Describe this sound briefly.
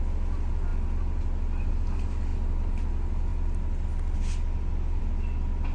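Steady low rumble of a ship's machinery, with a faint steady whine above it.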